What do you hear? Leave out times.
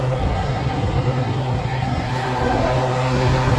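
Cat D3 dozer's diesel engine running steadily.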